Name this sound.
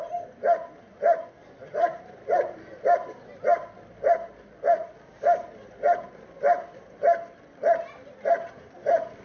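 dog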